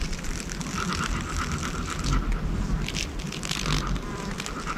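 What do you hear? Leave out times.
A dog panting faintly in a few short bouts.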